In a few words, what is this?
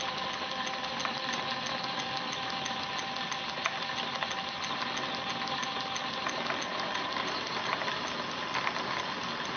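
drill press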